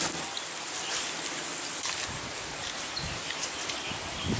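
Insects buzzing, with a thin high steady tone that starts about two seconds in and stops near the end, over a few light clicks.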